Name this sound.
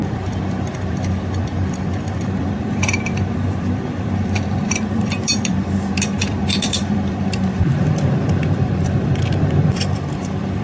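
hand tools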